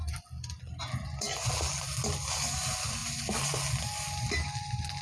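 Spice paste (onion, garlic and ginger pastes with chilli powder and turmeric) frying in oil in a metal karai, sizzling from about one and a half seconds in, while a steel spatula stirs it, with a few sharp clicks of the spatula against the pan. This is the masala being fried down.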